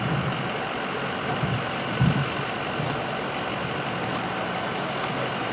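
A vehicle engine idling steadily, with one short low thump a little over one and a half seconds in.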